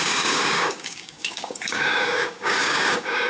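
A person blowing on a hot piece of kimchi from a spicy kimchi stew to cool it before eating, in several breathy puffs, with a few small clicks in between.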